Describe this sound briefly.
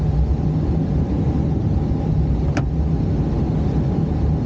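Steady drone of the tow plane's engine and propeller, heard from the glider cockpit on aerotow over the rush of airflow.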